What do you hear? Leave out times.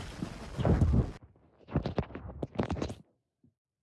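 Handling noise from a phone held close: rubbing, scraping and knocks against the microphone.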